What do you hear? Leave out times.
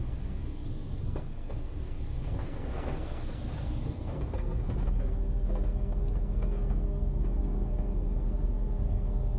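Strong wind buffeting a car, heard from inside the cabin, as a deep steady rumble with scattered taps of rain on the glass.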